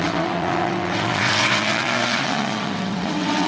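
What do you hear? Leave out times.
Group C sports-prototype race cars passing one after another at speed. Their engines rise and fall in pitch as each car approaches and goes by.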